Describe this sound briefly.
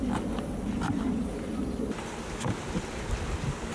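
Knife cutting bell peppers and tomatoes by hand: irregular short clicks and taps of the blade through the vegetables and on a wooden chopping board.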